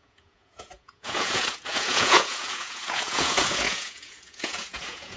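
Cardboard box flaps and plastic air-cushion packaging rustling and crinkling as a shipping box is opened by hand. It starts about half a second in after a few soft clicks, is loudest for the next three seconds, then goes on more softly with a single sharp click.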